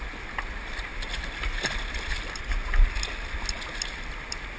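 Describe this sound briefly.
A hooked trout being played and drawn in to a rocky river edge: water sloshing and splashing, with light ticks and handling noises from the rod and reel.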